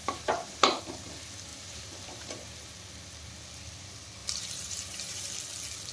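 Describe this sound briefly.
A slotted spatula stirs and scrapes potatoes and tomatoes frying in a metal pan, over a sizzle.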